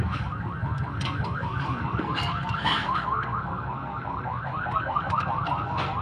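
Car alarm sounding: a fast warbling run of short rising chirps, about seven a second, over a low steady hum.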